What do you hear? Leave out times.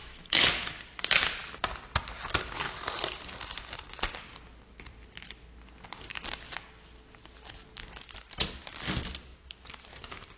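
Cling film crinkling as it is peeled off a set log of caramel cocoa almonds.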